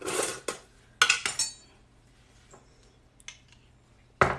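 A metal utensil clinking and tapping against a stainless-steel cooking pot while vegetable bouillon is added. A short rustle opens it, one clink about one and a half seconds in rings briefly, and a cluster of quick knocks comes near the end.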